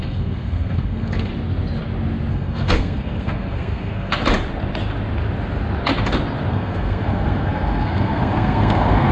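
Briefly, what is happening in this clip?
Boots climbing an extension ladder.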